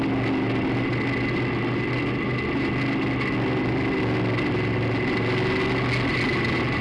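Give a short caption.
Midwest Modified dirt-track race car's V8 engine heard very loud from inside the car under racing.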